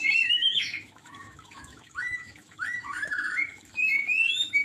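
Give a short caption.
White-rumped shama in breeding condition calling and singing in fast runs of short, repeated notes, with a couple of short pauses: the mating sound of the species.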